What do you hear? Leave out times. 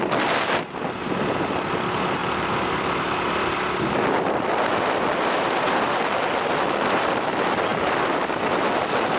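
Wind rushing over the microphone of a moving motor scooter, with the scooter's small engine running underneath.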